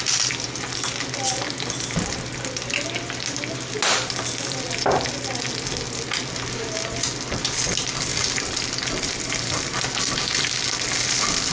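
Eggs frying in a small cast iron skillet: a steady sizzle with frequent small crackling pops. Two sharp knocks stand out about three and a half and four and a half seconds in.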